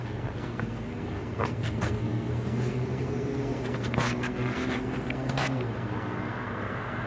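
A motor running with a steady low hum that stops about six seconds in, with a few light clicks over it.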